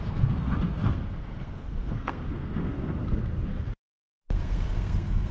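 Steady low rumble of wind buffeting the microphone on open water, broken by about half a second of dead silence a little after three and a half seconds in, where the recording cuts.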